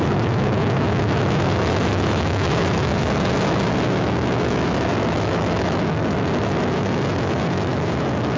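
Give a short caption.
Ariane 5 ECA rocket at liftoff.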